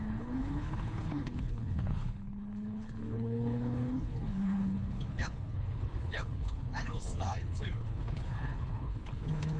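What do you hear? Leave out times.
Supercharged 3.5-litre V6 of a Lotus Exige 380, heard from inside the cabin under hard track driving. The engine note climbs through the revs and drops sharply at each gearshift.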